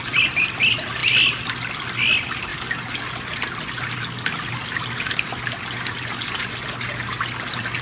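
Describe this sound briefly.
Steady rain falling, a dense hiss full of small drop ticks, over a steady low hum.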